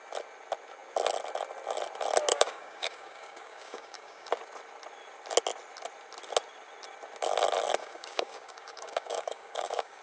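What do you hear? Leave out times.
Typing on a full-size mechanical keyboard: quick, irregular keystroke clacks in bursts with short pauses.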